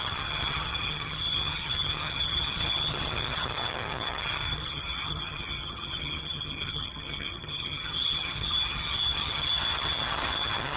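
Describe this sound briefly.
A steady high-pitched pulsing trill, like an insect's, runs throughout over low background noise. Slow swells of hiss come and go a few times.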